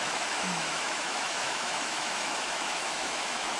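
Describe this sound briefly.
Wümme river rapids: water rushing and churning over a line of rocks across the river, a steady, even rush.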